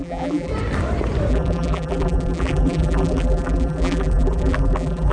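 Footsteps on stone paving, about two a second, over a low steady outdoor rumble.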